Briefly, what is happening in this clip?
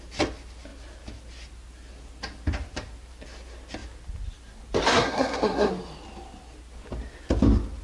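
A hand trowel spreading and patting wet mortar on a plywood subfloor: scattered soft scrapes and taps.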